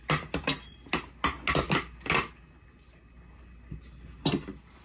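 A quick run of about eight light clicks and taps against a glass baking dish, then quiet, with two or three more taps about four and a half seconds in: kitchen utensils and containers knocking on the glass while the spices for a marinade go in.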